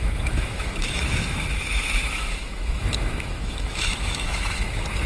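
Choppy water lapping and splashing against a kayak, with wind rumbling on the microphone.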